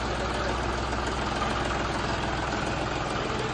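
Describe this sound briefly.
John Deere 5210 tractor's three-cylinder diesel engine running steadily as the tractor is driven slowly.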